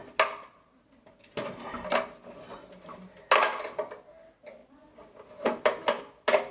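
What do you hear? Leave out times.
Screwdriver working loose the mounting screws of a pump starter's contactor inside a sheet-metal box, with scattered metallic clicks, taps and scrapes of the tool and hardware as the contactor is freed.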